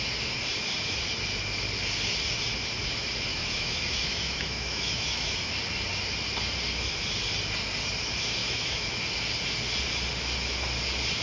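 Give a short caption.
Night chorus of crickets and other insects: a steady, high-pitched trilling at two pitches that holds unbroken, with a faint low hum coming and going underneath.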